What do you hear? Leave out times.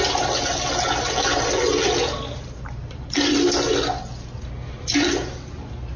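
Toilet flushing.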